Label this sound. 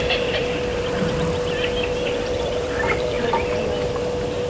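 bird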